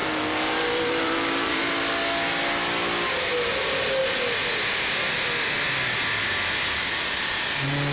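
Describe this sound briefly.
Nissan G35's 3.5-litre V6 making a full-throttle pull on a chassis dyno.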